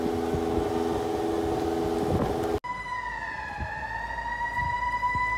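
A steady droning hum with noise, cut off abruptly a little under three seconds in. Then an emergency siren sounds a high, steady tone that sags once in pitch and comes back.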